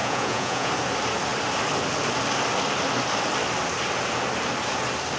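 Heavy rain pouring down on a paved courtyard, a steady, dense hiss.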